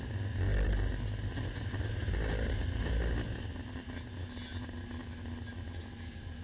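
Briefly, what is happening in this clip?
Lamborghini Gallardo's V10 engine heard from inside the cabin at speed on track, its pitch rising and falling as it pulls through the gears, over steady road and wind noise.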